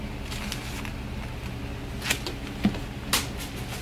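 A crumpled paper ball crinkling and tapping as a cat's fetch toy: a few short crisp sounds, about two and three seconds in and near the end, over a steady low hum.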